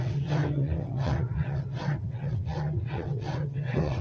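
A man breathing hard and fast from the exertion of push-ups, short breaths about two to three a second.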